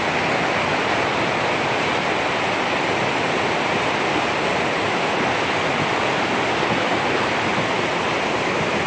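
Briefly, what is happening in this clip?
Steady loud rushing of a muddy mountain stream in flood, swollen after rain.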